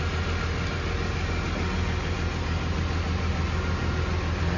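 Truck engine heard from inside the cab, running steadily at low speed as the truck rolls slowly along, a constant low hum.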